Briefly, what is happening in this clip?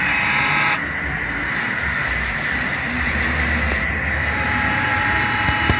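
HO-scale model diesel locomotive running along the track, with a steady motor whine and wheel rumble.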